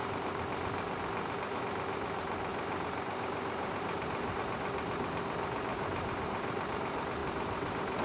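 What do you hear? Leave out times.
Truck engine idling steadily, with a few short, sharp knocks over it.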